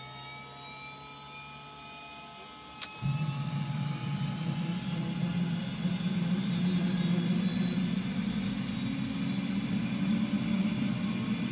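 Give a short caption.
Helicopter turbine engine starting.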